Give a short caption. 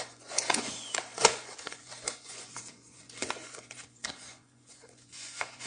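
Folded sheet of paper rustling and crinkling as it is handled, in irregular short crackles.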